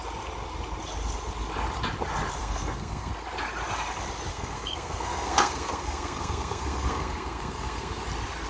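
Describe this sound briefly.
Hydraulic excavators at work, among them a CAT 320CL long-reach excavator.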